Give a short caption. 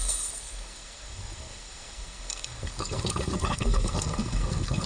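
Scuba diver breathing underwater through a regulator: a hiss on each inhale alternating with a bubbling rumble on each longer exhale, about three slow breaths.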